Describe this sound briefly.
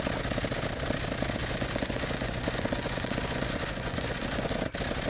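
Air-powered tool running hard with a fast, steady rattle, driving the screw of a broaching press that pushes a high-speed steel keyway broach through a cast iron pulley on its first pass. The rattle dips briefly.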